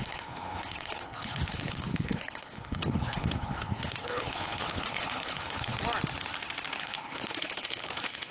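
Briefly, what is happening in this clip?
Airsoft guns firing in rapid full-auto bursts, several at once, in nearly continuous rattling volleys.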